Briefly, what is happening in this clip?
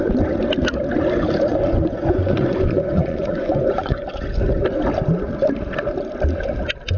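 Muffled rushing and gurgling of water picked up by a submerged camera, with many scattered clicks and crackles.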